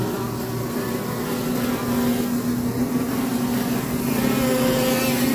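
Many honeybees flying in and out of a hive entrance, making a steady buzzing hum.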